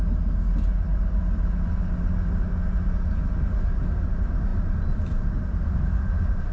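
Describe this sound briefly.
Train running along the line, heard from on board as a steady low rumble with an engine drone.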